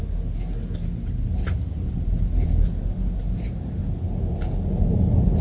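A few faint, scattered metallic clicks and scrapes as a tiny rivet is fitted and clamped in a small metal mitre jig, over a low steady room hum.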